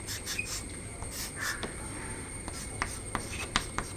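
Chalk on a blackboard: faint scratchy strokes and sharp little taps as lines are drawn, several in quick succession.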